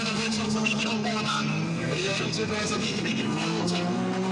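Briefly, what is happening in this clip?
Several bilcross race cars' engines revving hard on a dirt track. Their overlapping engine notes climb and drop again and again with each gear change and lift for the corners.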